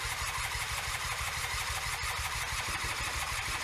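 Electric starter cranking the Eton Viper 90cc two-stroke quad engine with a fast, even pulse, the engine not firing despite a squirt of starting fluid, which the owner suspects is a missing earth to the spark plug.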